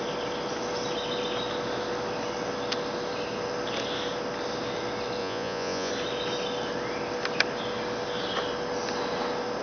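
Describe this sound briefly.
Outdoor background of insects and birds chirping over a steady hum. A few sharp little clicks come through.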